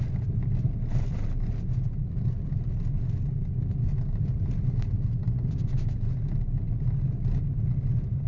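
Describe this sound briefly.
A moving car's steady low road and engine rumble, heard from inside the cabin while driving.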